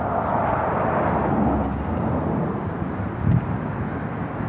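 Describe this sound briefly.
Steady outdoor background rush by the sea.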